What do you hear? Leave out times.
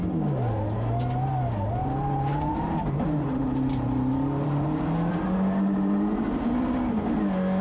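Rally car engine heard from inside the cockpit, revving up and dropping back over and over through gear changes and lifts on a gravel stage, with scattered sharp clicks and knocks over it.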